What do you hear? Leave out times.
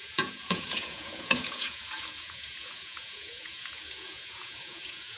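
Chin chin dough pieces deep-frying in hot vegetable oil with a steady sizzle.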